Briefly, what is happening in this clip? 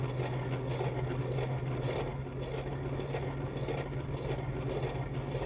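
A vehicle engine running steadily, with a low even hum.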